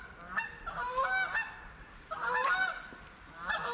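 Geese honking: a run of short, nasal calls in quick succession, some overlapping.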